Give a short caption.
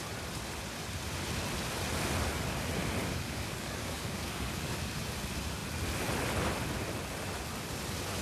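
Typhoon-force wind and driving rain: a loud, unbroken rush that swells and eases with the gusts.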